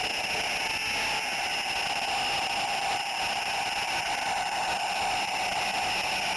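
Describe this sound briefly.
Model train running along the track, heard up close from a small camera riding on the train: a loud, steady mechanical whir with several high held whines from the drive and wheels.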